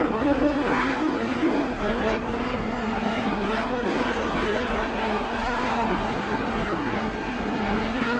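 Several street stock race cars' engines running hard together, their pitches rising and falling as the cars accelerate and lift off through the turns.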